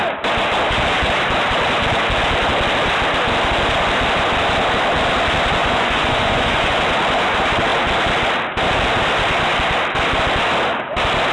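A long string of firecrackers going off in rapid, unbroken crackling, very loud throughout, with a few short breaks near the end.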